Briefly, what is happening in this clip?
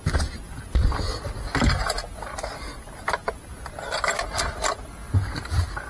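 Handling noise: scattered knocks and clicks with light rustling.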